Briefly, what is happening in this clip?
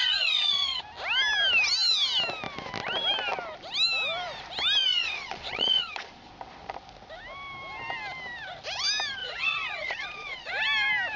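Newborn kittens mewing: many short, high-pitched, squeaky cries, often overlapping, coming almost without pause. A faint steady hum runs underneath.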